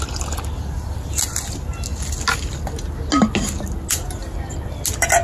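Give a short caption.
Pots and thin wooden boards being handled by a wood fire.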